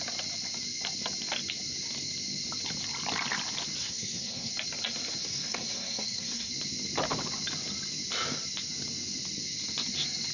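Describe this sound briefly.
Whisky poured from a large bottle over ice into a glass, with scattered small clicks and clinks, over a steady high insect chorus.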